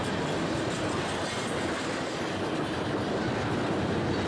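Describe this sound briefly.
CSX double-stack intermodal train's container well cars rolling past at close range: a steady, loud din of steel wheels on the rails.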